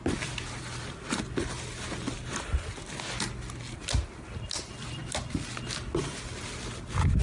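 A hand pressing and kneading fluffy pink foam slime in a tub, making irregular sharp crackling pops and squelches, with a heavier squish near the end. A faint steady low hum runs underneath.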